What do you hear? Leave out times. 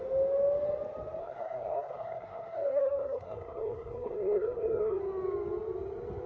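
Several air-raid sirens wailing at once, each rising and falling slowly and out of step with the others, warning of an incoming missile attack. The sound changes abruptly a few times as one recording gives way to another.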